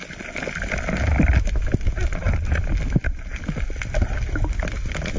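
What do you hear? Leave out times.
Water gurgling and rushing as heard through an underwater camera during a dive.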